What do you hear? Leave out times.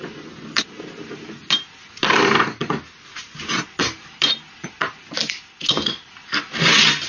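Handling noise of a steel tube on a wooden workbench and in a steel bench vise: irregular clinks and knocks of metal on metal and on wood, with scraping and rubbing as the tube is slid into place and the vise is closed on it.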